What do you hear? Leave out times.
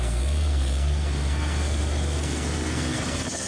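Road traffic led by the running six-cylinder diesel engine of a Hino 500 truck pulling away, mixed with motorcycle and car engines.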